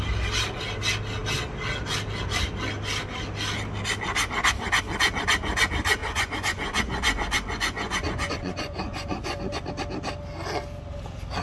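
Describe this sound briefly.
Steel rasp filing a rosewood axe handle in quick repeated strokes.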